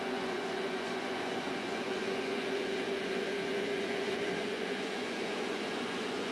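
Passenger train heard from inside a carriage, running steadily along the track: an even rumble with a steady humming tone that rises slightly in pitch.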